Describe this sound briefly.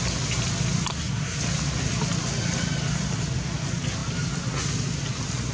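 Steady outdoor background hum with a few sharp clicks.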